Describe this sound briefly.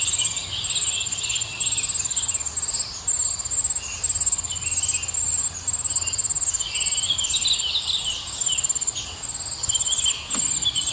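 Insects trilling in a rice paddy: a steady, high, finely pulsing buzz, with bursts of chirping coming and going.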